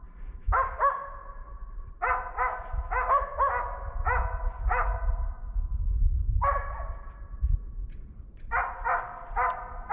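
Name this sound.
dog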